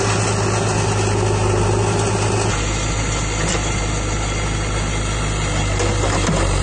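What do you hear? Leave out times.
JCB 3DX backhoe loader's diesel engine running steadily under load while the backhoe digs and dumps soil, its note shifting several times as the hydraulics work. A few short sharp knocks from the bucket and arm stand out over the engine.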